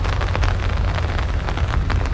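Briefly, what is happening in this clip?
Steady rain falling, a dense patter of drops over a low rumble.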